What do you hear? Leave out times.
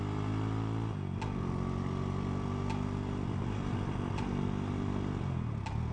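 Motorcycle engine running while being ridden.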